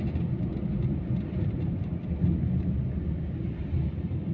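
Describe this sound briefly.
Cabin noise of a 2022 Daihatsu Ayla X on the move.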